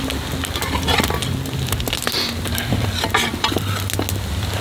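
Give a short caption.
Wood campfire crackling with frequent sharp pops, while a small shovel and a stick scrape and shift the burning wood and coals.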